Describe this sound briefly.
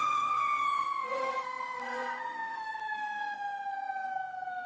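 Fire engine's mechanical siren coasting down in one long, slow fall in pitch.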